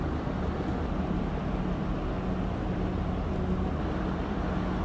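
Large marine diesel engines running steadily under load during a tug-assisted ship manoeuvre: a constant low drone with a steady hum.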